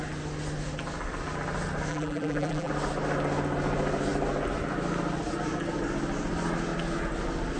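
Footsteps on a paved street over a steady low motor hum whose tone shifts now and then.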